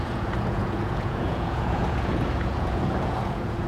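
A steady rushing noise with a faint, steady hum underneath.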